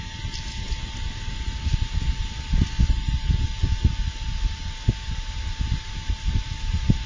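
Recording background noise between speech: a low, uneven rumble with soft bumps, a faint steady high whine and light hiss.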